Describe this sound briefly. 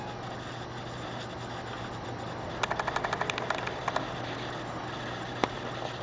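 Small clicks and knocks from a kitten playing on a carpeted cat tree.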